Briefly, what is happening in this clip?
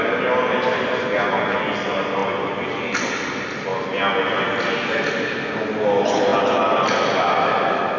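A priest's voice reciting a prayer of the Mass aloud, amplified and echoing in the large cathedral, in long drawn-out phrases.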